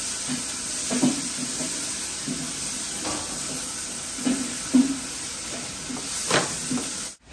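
Food frying in hot oil in a pan, a steady sizzle, with irregular knocks and scrapes of a utensil stirring it. The sound stops abruptly near the end.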